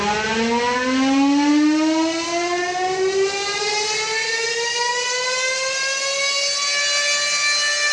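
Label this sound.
siren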